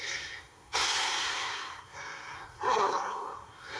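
Heavy breathing of a man straining through barbell biceps curls: several forceful breaths in and out, the longest about a second in.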